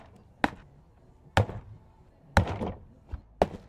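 Rubber mallet knocking five times, about once a second, driving small metal bolt-hole rings into a plastic-and-metal engine rocker (valve) cover from its underside.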